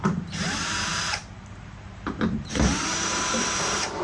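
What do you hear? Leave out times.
Cordless electric screwdriver backing screws out of a Samsung LCD TV's plastic back cover.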